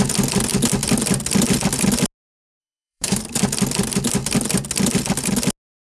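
Rapid, even clicking in two runs of about two and a half seconds each, broken by about a second of dead silence.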